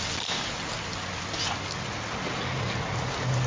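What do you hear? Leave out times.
Whole spices dry-roasting in a nonstick pan with a steady hiss and light ticks.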